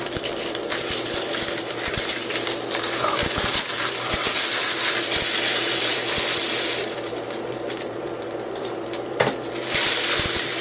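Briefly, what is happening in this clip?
Plastic protective wrapping being peeled and crinkled off a Blu-ray case.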